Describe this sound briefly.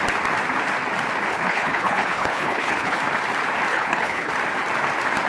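Audience applauding after a concert performance.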